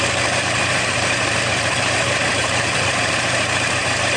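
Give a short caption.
Bristol Hercules fourteen-cylinder radial aircraft engine running steadily on a test-stand trailer with its propeller turning. The sound is loud and even.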